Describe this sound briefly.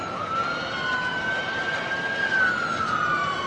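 Emergency vehicle siren wailing.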